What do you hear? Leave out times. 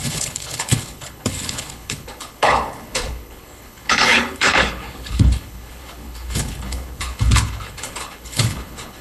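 Kitchen work sounds: dishes, pots and utensils clinking and knocking at irregular intervals, with scattered handling noises between them.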